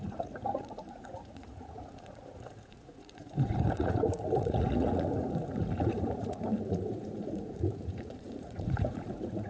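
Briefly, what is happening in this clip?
Scuba diver's breathing heard through an underwater camera housing.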